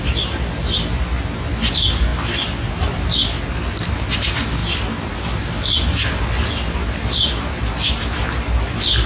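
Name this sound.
crochet hook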